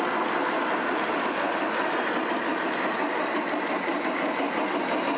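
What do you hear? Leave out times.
G scale model freight train's cars rolling past on the track, a steady rumbling of wheels on rail.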